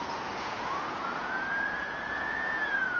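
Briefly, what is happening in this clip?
Emergency vehicle siren.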